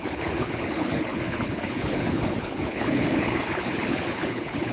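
Sea swell washing against the rocks, a steady rushing noise, with wind buffeting the microphone.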